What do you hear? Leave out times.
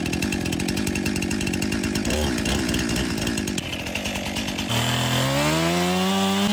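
Gas-powered Stihl chainsaw running loud and rough.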